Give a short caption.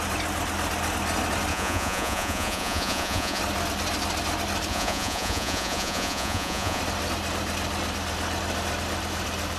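Single-drum road roller's diesel engine running steadily with a deep drone.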